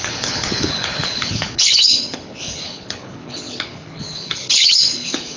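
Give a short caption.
Lovebird calling.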